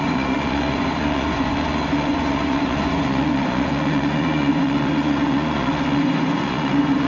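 Kioti RX7320 tractor's diesel engine running steadily under load while pulling a disc-chisel plow through the field, heard close up from beside the front wheel.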